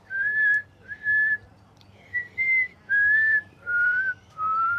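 A person whistling a string of about seven short, level notes, each roughly half a second long, to call a cat. The notes sink a little lower in pitch toward the end.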